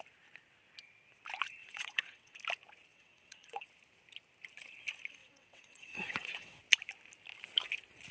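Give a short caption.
Shallow stream water sloshing and splashing in short, irregular bursts as someone wades and gropes by hand for fish in a drying pool, over a steady high-pitched drone.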